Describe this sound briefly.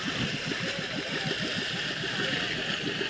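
Boat engine running steadily, with water rushing and gurgling along the hull.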